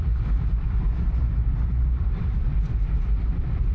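Car on the move: a loud, steady low rumble of road and wind noise.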